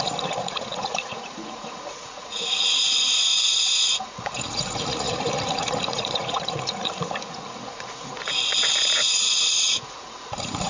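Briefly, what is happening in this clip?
Scuba diver breathing through a regulator.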